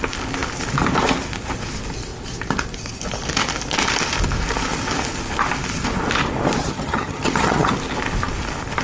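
Hands squeezing and crumbling gym chalk blocks in a bowl of loose powder, with soft irregular crunches and powdery rustling.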